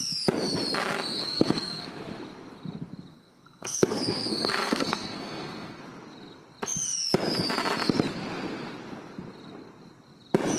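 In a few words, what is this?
fireworks cake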